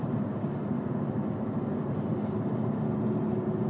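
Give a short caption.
Steady road noise heard from inside a car cruising on a highway: tyre rumble and engine drone with a low, even hum.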